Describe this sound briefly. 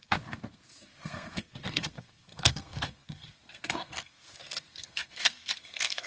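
Irregular clicks and knocks of a plastic storage crate being handled and its lid opened, with small handling rattles as a camping lantern is lifted out.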